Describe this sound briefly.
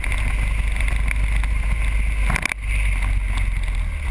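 Motorcycle riding along a road, heard from a camera on the bike.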